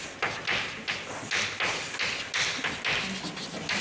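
Chalk writing on a blackboard: an irregular run of sharp taps and short scratches, about three a second, as letters are written.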